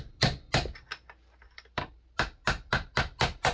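Ball-peen hammer striking a half-inch aluminum pipe used as a driver, seating a new crankshaft seal in a Homelite XL-76 chainsaw's crankcase. About a dozen sharp taps, roughly three a second, in two runs with a lull in the middle.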